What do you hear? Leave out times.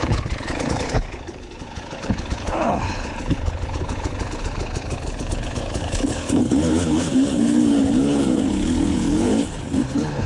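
Dirt bike engine revving up and down while riding a trail, its pitch rising and falling again and again.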